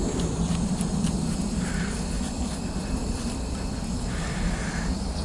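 Steady low outdoor rumble, with faint scattered ticks as a knife cuts through a melon's rind.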